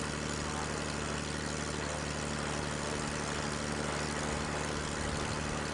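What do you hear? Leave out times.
An engine running steadily at idle, a continuous droning hum.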